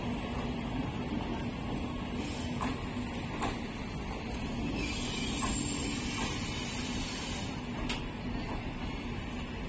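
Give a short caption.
Passenger coaches of the 14707 Ranakpur Express rolling past on the track, with a steady rumble of wheels on rail.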